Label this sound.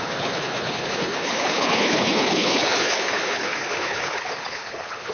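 ocean waves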